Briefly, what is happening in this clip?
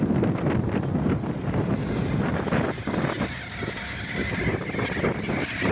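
Wind buffeting a camcorder microphone on a moving ski chairlift.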